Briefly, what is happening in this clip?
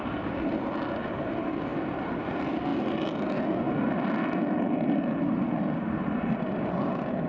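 Avro Vulcan bomber's four Rolls-Royce Bristol Olympus 202 jet engines heard from the ground during a display pass: a loud, steady jet noise whose tone slowly rises and falls as the aircraft moves across the sky.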